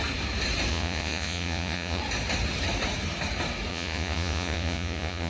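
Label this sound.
freight train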